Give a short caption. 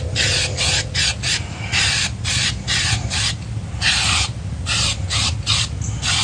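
Aerosol spray-paint can hissing in many short bursts.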